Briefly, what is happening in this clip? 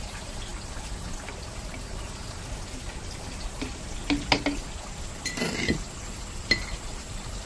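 A metal spoon clicking and tapping against plastic bottles, with small splashes and drips as spoonfuls of a mixture are tipped into water-filled plastic bottles.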